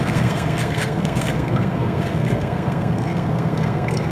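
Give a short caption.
A spoon stirring and scraping blended fruit juice in a metal mesh strainer, pressing it through into a glass mug: faint, scattered light scrapes and ticks over a steady low hum.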